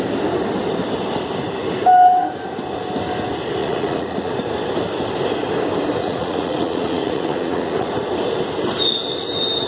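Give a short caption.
Passenger coaches of an Indian Railways train behind a WAP-4 electric locomotive passing close at speed: a steady rumbling rush of wheels on the rails with clatter at the rail joints.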